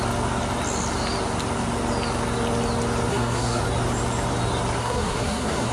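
Grass-cutting machine's engine running steadily, a constant drone with no change in pitch, while small birds chirp now and then.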